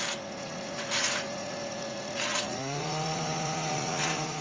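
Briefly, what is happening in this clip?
Homemade turbo wood burn barrel running under boost.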